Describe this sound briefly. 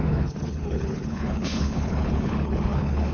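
Gillig Low Floor transit bus pulling in at a stop, its engine running steady and low.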